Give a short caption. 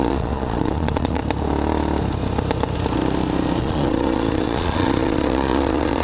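Engine of an all-terrain vehicle running continuously under way close to the microphone, its pitch rising and falling a little with the throttle, over a steady rush of wind and road noise.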